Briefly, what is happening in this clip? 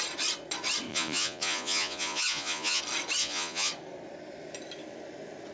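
Hand file strokes rasping along the edge of a forged steel hinge strap clamped in a filing vise, smoothing the bevel.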